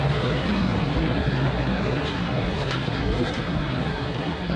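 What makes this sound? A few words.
bus engine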